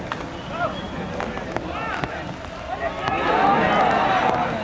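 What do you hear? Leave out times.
Players and spectators shouting on a football pitch.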